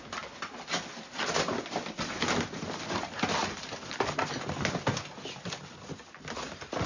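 Cardboard boxes crunching, rustling and tearing as a dog bites and yanks at them, with scuffling on a carpet, in a fast run of irregular sharp crackles.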